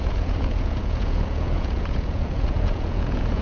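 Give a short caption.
BMW R1200GS boxer-twin engine running steadily while riding over a gravel road, with a heavy low rumble that never lets up.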